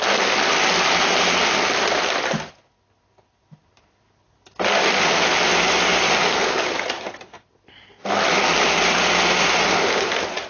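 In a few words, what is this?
blender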